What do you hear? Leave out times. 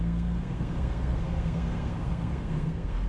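Freightliner Cascadia semi truck's diesel engine pulling away, a steady low drone heard inside the cab.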